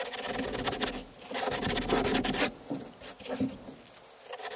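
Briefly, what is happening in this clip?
Paper towel scrubbing the plastic deck of a kayak in quick back-and-forth strokes, wiping it down with denatured alcohol; the rubbing comes in three spells with short pauses between.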